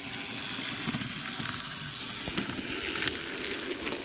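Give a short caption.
HOn30 MiniTrains 0-4-0 model steam locomotive running on its track, its small electric motor whirring and the wheels rattling along, with occasional sharp clicks.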